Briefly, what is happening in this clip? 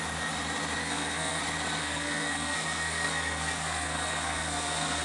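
Class 158 diesel multiple unit pulling away from the platform.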